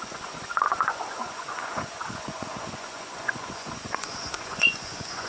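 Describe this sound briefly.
Muffled underwater sound picked up through an action camera's waterproof housing.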